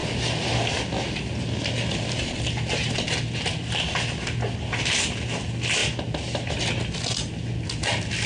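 Rustling and short ripping sounds of Velcro leg straps being pulled and fastened around a rider's thighs on a neoprene saddle seat, with a few sharper rips in the second half, over a steady low hum.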